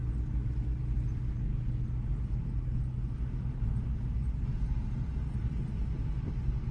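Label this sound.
car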